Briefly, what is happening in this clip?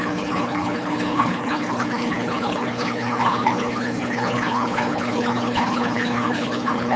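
Saltwater aquarium's circulating water trickling steadily, with small scattered pops and crackles, over a constant low electrical hum from the tank's equipment.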